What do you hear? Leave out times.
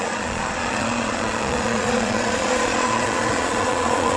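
Engine of an off-road 4x4 SUV on large off-road tyres driving through deep snow, held at steady revs.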